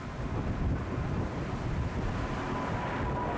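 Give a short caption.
Boeing 777 airliner's twin turbofan engines at takeoff power as it climbs out, a steady loud rumble with a faint whine that slowly falls in pitch as the aircraft passes.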